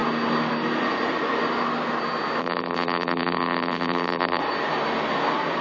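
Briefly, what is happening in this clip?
Sanitaire SC679J commercial upright vacuum cleaner running steadily as it is pushed across carpet, its motor and brush roll giving a dense rushing noise with a thin high whine on top.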